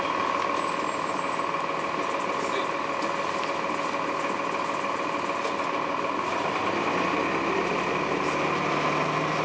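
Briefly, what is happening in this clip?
Cab-interior sound of a Blue Bird CS transit bus: the Cummins ISC diesel and Allison B400R automatic transmission running with a steady drone and whine.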